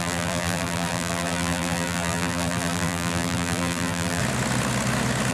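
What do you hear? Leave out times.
P-51D Mustang's Packard Merlin V-12 engine running at idle with the propeller turning.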